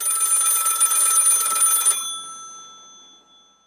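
An old-style telephone bell ringing for about two seconds, then stopping abruptly and ringing out as it fades.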